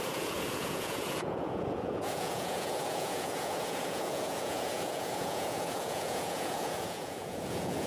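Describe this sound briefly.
Heavy overflow of water pouring over a reservoir spillway: a steady, deep rush of falling water.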